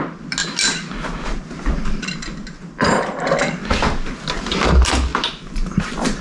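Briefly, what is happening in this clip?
A metal spoon clinking against a ceramic soup bowl, among scattered clatter and handling knocks.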